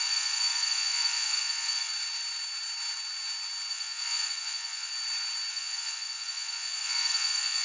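Bandsaw resawing a small wooden board into a thin strip: the steady whirr of the blade cutting, with a constant high whine over it.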